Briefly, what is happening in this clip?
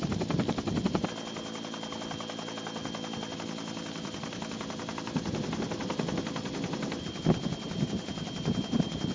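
Helicopter in flight.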